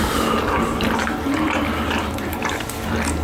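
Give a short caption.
Dog lapping soup from a bowl.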